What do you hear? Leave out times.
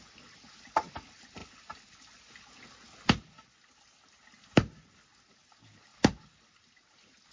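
A hoe scraping through loose, dry soil with small clicks of clods.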